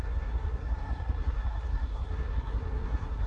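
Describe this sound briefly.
Diesel-electric locomotive engines running steadily: a deep rumble with several steady hum tones above it.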